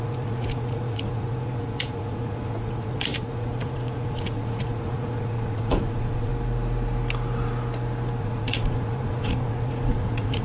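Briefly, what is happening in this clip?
Hook pick working the pins of an Evva DPI cylinder lock under tension.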